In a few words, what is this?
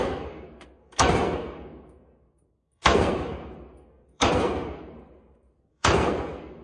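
pistol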